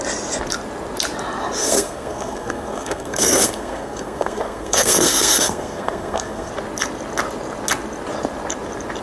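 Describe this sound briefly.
Close-miked chewing of saucy grilled chicken and chewy rice cake off a skewer: many small wet mouth clicks and smacks.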